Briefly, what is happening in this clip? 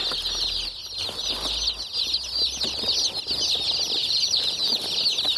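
A crowd of about a hundred day-old Freedom Ranger meat chicks peeping nonstop inside ventilated cardboard shipping boxes, many high, short chirps overlapping into one continuous chorus.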